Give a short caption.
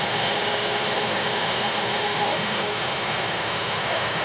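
Fadal VMC-3016 CNC vertical machining centre milling metal bar stock with an end mill on a 4th-axis rotary table: steady spindle and cutting noise with a strong hiss.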